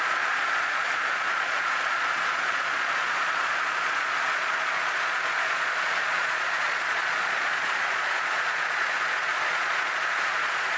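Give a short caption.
Lignuma TR 800 twin-blade circular sawmill running empty with no log in the cut, giving a steady, loud whirring hiss.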